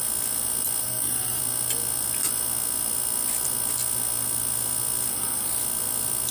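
A few light, scattered clicks, the clearest about two seconds in, over a steady electrical hum and hiss.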